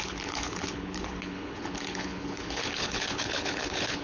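Plastic courier mailer bag crinkling as it is handled and cut open with scissors. The crackling gets denser and louder near the end as the scissors work through the plastic.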